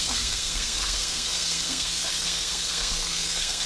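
Kitchen tap running into a sink during hand washing-up, a steady rush of water, over the continuing sizzle of chicken frying in oil on the stove.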